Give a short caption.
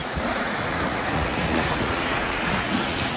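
Sea waves washing over a rocky shore, with wind buffeting the microphone.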